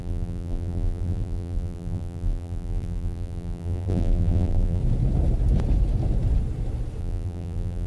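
Low, steady rumble of a car driving, the engine and tyre noise heard from inside the cabin through a dash cam's microphone. The rumble gets louder and rougher a little before the middle, with a couple of knocks.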